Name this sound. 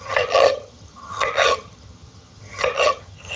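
knife chopping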